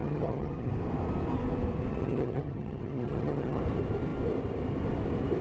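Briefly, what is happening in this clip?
Chichibu Railway 7500 series electric train running, heard from just behind the driver's cab.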